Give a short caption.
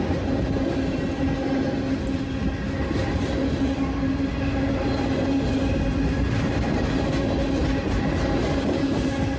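Norfolk Southern manifest freight train's cars rolling past at close range: steel wheels rumbling and clacking over the rail joints, with a steady tone running underneath.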